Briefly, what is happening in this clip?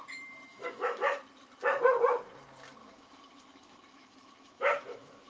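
A dog barking in short bouts.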